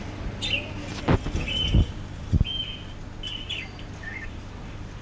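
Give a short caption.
Budgerigars chirping in short, quickly repeated calls over a steady low hum.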